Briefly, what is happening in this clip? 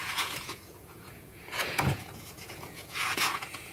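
Pages of a paperback comic and puzzle book being turned by hand.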